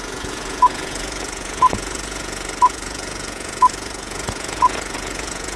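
Film countdown leader beeps: a short, steady-pitched beep once every second, six times, over a faint steady hiss, with a single click about two seconds in.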